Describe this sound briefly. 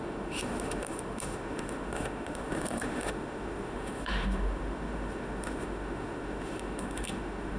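A small plastic screw-top jar is handled and its black lid twisted off. Light clicks and scrapes are scattered through.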